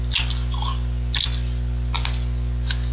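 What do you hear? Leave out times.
Close-up crunching and chewing of Pringles potato chips: many short crisp crunches.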